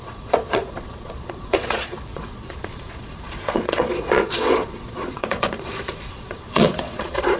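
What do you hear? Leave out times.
ELZONETA video doorbell being handled and fitted onto its plastic mounting bracket on a cardboard board: scattered clicks, knocks and rubbing of plastic.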